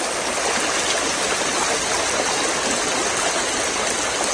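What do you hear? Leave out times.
Small stream babbling steadily, a continuous gurgling rush of running water, with a few brief louder splashes here and there.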